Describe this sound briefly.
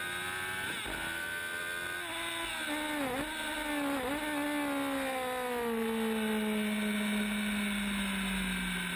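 Sport motorcycle's engine heard from onboard at track speed, with wind rush.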